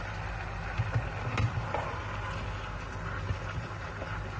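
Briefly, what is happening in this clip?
Onions and raw pork and chicken sizzling in a hot wok, stirred with a silicone spoon, with a dozen or so sharp knocks of the spoon and meat against the pan.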